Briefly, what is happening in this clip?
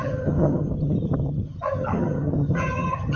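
Pack of beagles baying hard on a hot rabbit track. A few single bawls come first.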